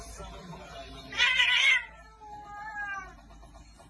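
A domestic cat squaring up defensively: a loud, sharp hiss about one and a half seconds in, then a short falling yowl.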